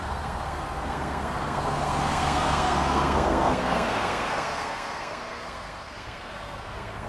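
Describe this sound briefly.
Road traffic going by: cars pass a few times over a steady outdoor hum, each one swelling and fading.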